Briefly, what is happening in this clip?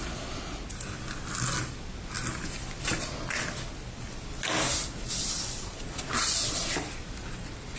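Embossed cardstock being handled and glued onto a folded card base: scattered paper rustles and light taps.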